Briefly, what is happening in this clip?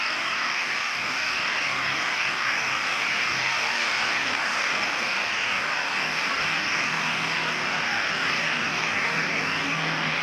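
Steady heavy rain falling, a continuous even hiss with no breaks. A faint low drone comes and goes underneath.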